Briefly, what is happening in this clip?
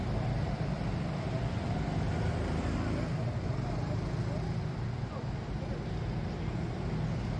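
Several go-karts running laps around an indoor kart track, a steady, loud motor noise that holds through the whole stretch.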